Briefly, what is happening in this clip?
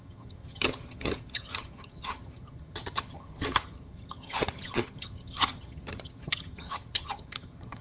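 A thin slab of ice being bitten and chewed close to the microphone: irregular, sharp crunches and crackles of breaking ice.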